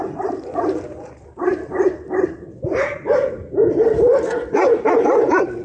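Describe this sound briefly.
A pack of dogs barking and yelping over one another in a dense, continuous commotion, the stir of males crowding round a female in heat during mating season.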